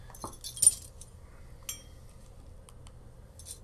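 Stainless-steel surgical instruments, a Castroviejo needle holder among them, clinking as they are handled: one sharp click about a second in, then a short metallic ring and a few light ticks.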